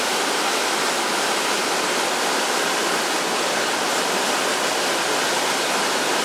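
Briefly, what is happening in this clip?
Steady rushing of water pouring through the openings under a canal bridge, a constant hiss with no pauses or changes in level.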